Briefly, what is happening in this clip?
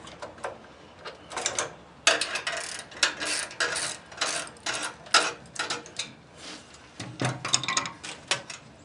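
Irregular clicks, clinks and scrapes of hand tools and small metal parts as a carburetor and its throttle linkage are worked loose from a mini bike's small engine.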